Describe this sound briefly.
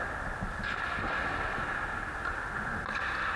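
Hockey skate blades hissing steadily across rink ice, heard close up from the skater's own gear, with a few short sharp knocks.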